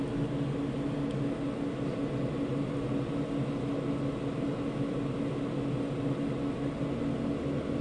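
Cooling fan of a PX1000 power amplifier running fast and steadily, a constant rush with a low steady hum under it.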